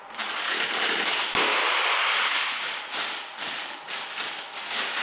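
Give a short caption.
Stocking feet thudding on a padded mat.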